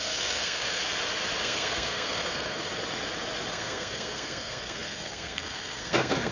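Boiling water poured into a hot pan of rice sautéed in ghee, hissing loudly as it hits. It starts abruptly and slowly dies down, with a brief knock near the end.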